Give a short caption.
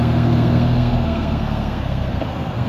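New Holland TT45 tractor's diesel engine running steadily as the tractor works through paddy mud on cage wheels.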